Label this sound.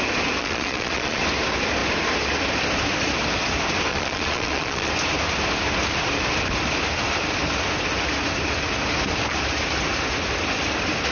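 rain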